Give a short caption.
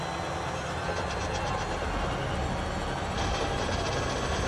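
Action-film soundtrack of a desert vehicle chase: dense, steady engine and machinery noise.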